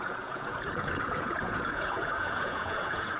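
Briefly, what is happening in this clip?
Underwater sound of scuba diving.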